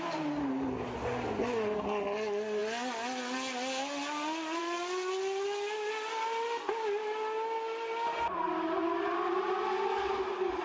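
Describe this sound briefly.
Ferrari 360 N-GT's Michelotto-tuned 3.6-litre F131 V8 racing engine at full throttle, its high-pitched note climbing through the gears and dropping sharply on braking and downshifts, again and again.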